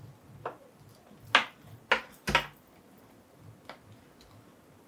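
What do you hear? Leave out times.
Scattered small clicks and taps from handling a sixth-scale action figure and its accessories, with soft handling noise between them.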